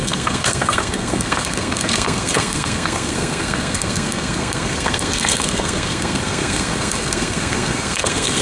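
Soup simmering in a metal pot over a crackling wood fire as it is stirred, with scattered sharp clicks from the fire and from the ladle and spoon against the pot.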